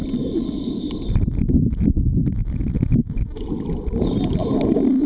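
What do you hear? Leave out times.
Muffled underwater rumble and gurgling of water moving around a submerged camera, rising and falling unevenly.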